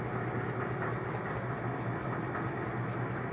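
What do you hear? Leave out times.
Honey extractor running.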